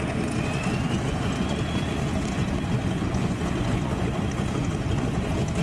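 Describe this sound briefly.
North American B-25 Mitchell's two Wright R-2600 radial engines running steadily at low taxi power as the bomber rolls past, propellers turning.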